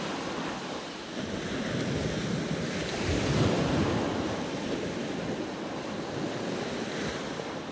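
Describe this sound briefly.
Sea waves washing onto the shore.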